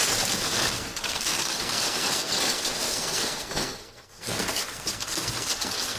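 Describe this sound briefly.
Plastic bags and packing paper crinkling and rustling as items are pulled out of a packed box.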